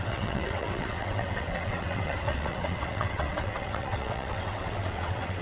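Double-stack intermodal freight train of container well cars rolling past at a steady speed: a steady rumble of steel wheels on rail, with a few faint clicks about midway.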